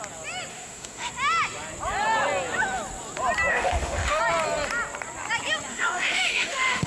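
Several voices shouting and calling, indistinct and overlapping, from players and spectators across a soccer field. A single sharp knock comes about seven seconds in.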